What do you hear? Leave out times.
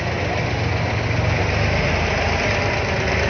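Abra ferry's inboard diesel engine running steadily, a low even chugging heard from on board as the wooden boat gets under way.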